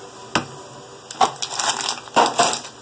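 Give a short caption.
Small cardboard boxes and figures being handled: bursts of crinkling and rustling packaging with irregular sharp clicks and knocks as things are picked up and set down.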